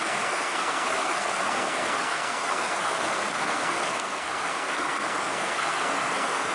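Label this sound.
river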